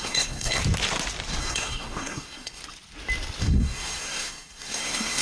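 Footsteps through dry leaves and brush, with several soft thuds, while metal trapping gear clinks lightly in short bright pings as it is carried.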